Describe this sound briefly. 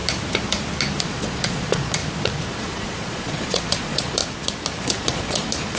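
Small screwdriver turning a screw into the diecast metal baseplate of a Matchbox toy car.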